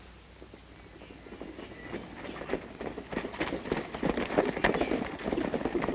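Hoofbeats of a group of horses galloping over dirt: a rapid, uneven clatter that grows louder as the riders come close and pass, then falls away near the end.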